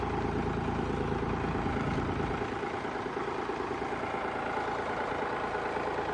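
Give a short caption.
Farm tractor engine running steadily.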